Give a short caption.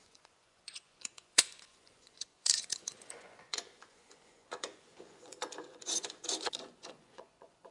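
Irregular metallic clicks and ticks of a 6mm Allen tool tightening a long bolt through a steel bracket.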